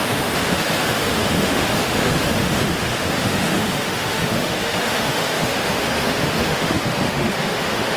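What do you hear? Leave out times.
Fast mountain river rushing through whitewater rapids over boulders: a steady, unbroken rush of water.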